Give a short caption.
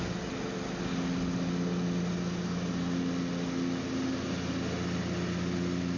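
Engine of a Craftsman riding lawn mower running steadily as it mows.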